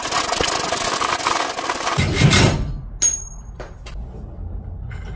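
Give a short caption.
Saw cutting through a mountain bike handlebar held in a saw guide in a bench vise.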